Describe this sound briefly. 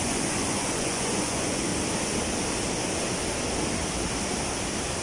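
Waterfall.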